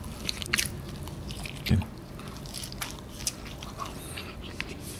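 Close-miked chewing of a bite of cheese-topped pizza crust: short, sharp mouth clicks and smacks every second or so. A dull thump about two seconds in is the loudest moment.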